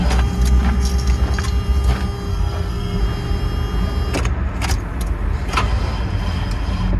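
The starter of a 1990 Range Rover Classic cranking its petrol V8, a lumpy low turning-over rumble. A steady whine sounds through it from about half a second in and stops about four and a half seconds in. The engine has just had a new fuel pump and leaking fuel lines replaced and is not catching.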